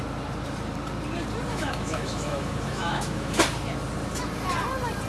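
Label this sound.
donut machine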